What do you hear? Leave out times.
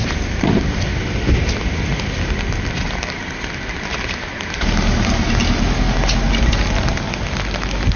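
Rain falling on a wet street, a steady patter with many small drop clicks, over a low rumble of vehicle engines running.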